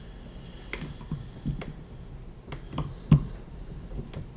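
Small irregular clicks and taps of a Librem 5 phone being handled as its SIM card is pushed back into its slot, with one louder click a little over three seconds in.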